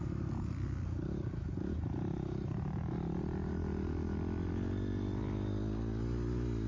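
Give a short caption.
Honda CRF250R dirt bike's single-cylinder four-stroke engine ridden hard on a motocross track.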